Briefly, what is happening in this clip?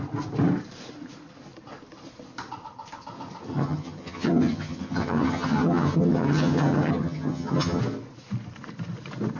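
Goats foraging and jostling at close range.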